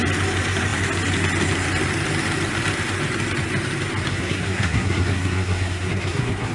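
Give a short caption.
HO-scale model trains running on a layout: a steady low hum from their motors, with the wheels rumbling along the track.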